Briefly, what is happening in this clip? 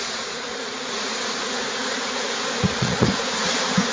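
A honeybee swarm buzzing as a steady, dense hum while it is shaken from a net bag into a wooden hive box.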